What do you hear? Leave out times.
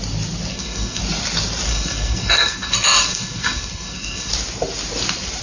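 Wooden spatula stirring and scraping chopped capsicum and onions around a non-stick kadhai.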